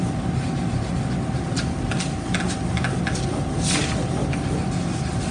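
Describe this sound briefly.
Crayon rubbing back and forth on paper held against a whiteboard, a soft scratching as a blue stripe is coloured in.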